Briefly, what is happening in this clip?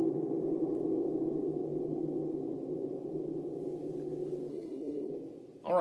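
Guitar ringing out through an Eventide Space pedal's Blackhole reverb.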